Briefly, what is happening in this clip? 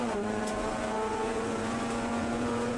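Mazda RX-8 Cup race car's two-rotor Renesis rotary engine under hard acceleration, heard from inside the cockpit.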